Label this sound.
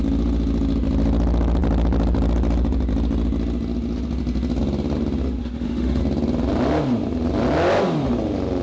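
motorcycle engine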